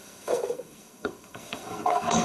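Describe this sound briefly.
Metal tooling handled on a tabletop: an 80 mm shell face mill, its MT3 arbor and draw bolt picked up, set down and fitted together, giving scattered sharp clinks and knocks with rubbing and scraping between them.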